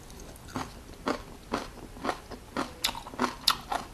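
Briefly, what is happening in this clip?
Close-up crunching and chewing of crisp raw vegetables such as cucumber and celery.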